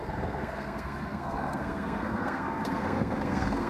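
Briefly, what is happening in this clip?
Helicopter in flight with a load slung beneath it.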